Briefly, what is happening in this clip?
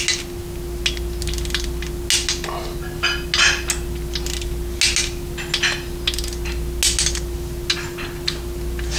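Cordless electric ratchet run in short bursts on bolts in a Harley-Davidson Milwaukee-Eight cam chest, its motor whine rising and falling with each burst.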